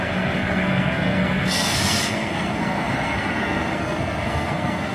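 Volvo heavy-haul truck pulling a long low-loader trailer, its diesel engine running steadily. A short air-brake hiss comes about two seconds in.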